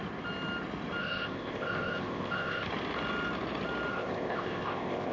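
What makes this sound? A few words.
reversing alarm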